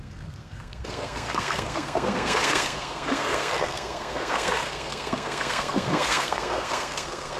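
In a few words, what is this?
wading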